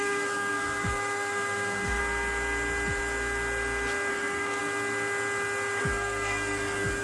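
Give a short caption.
Router spinning in a router table, a steady high motor whine with no change in speed.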